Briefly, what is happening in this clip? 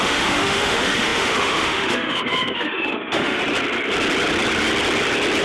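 Honda FourTrax 300 ATV's single-cylinder four-stroke engine running under way, loud and steady.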